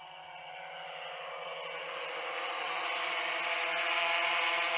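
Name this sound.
drone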